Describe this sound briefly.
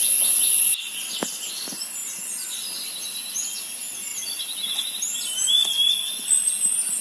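Birds chirping and calling on and off over a steady high-pitched insect drone.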